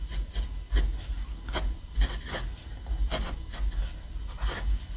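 Jinhao 80 fountain pen's fine hard steel nib writing letters on Rhodia paper: a faint run of short pen strokes with pencil-like feedback.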